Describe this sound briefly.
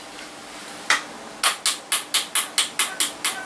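Mountain bike's rear gears being shifted down: a few single metallic clicks.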